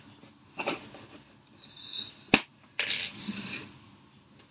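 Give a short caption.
A cardboard gift box being opened and handled: a few sharp clicks and taps.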